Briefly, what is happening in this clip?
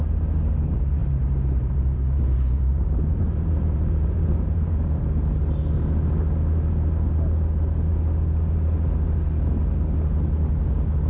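Motorbike engine running steadily at cruising speed, with rumble from wind and road, heard from the moving bike itself.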